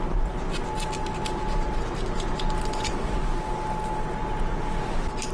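Fillet knife working along the second side of a Spanish mackerel: a run of small ticks and clicks as the blade passes over the soft bones, then a few more near the end, over a steady hum.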